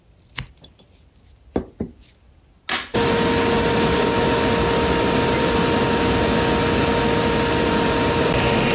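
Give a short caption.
A few faint clicks and taps of small parts being handled.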